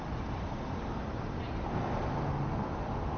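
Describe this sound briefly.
City street traffic heard from the roof of a slowly moving car: the steady rumble of car engines and tyres, with other cars passing close by.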